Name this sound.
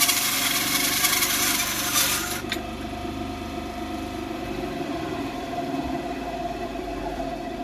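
orbital sander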